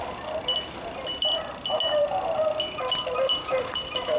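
A pack of beagles baying together while running a rabbit: many short, overlapping calls repeating throughout.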